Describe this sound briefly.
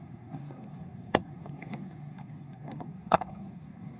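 Hands and tools working at a steering wheel while the driver's airbag module is unbolted and pulled free: two sharp clicks over a low steady hum.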